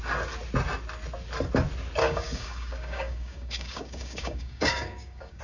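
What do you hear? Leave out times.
A tissue rubbed and wiped over a glazed ceramic plate.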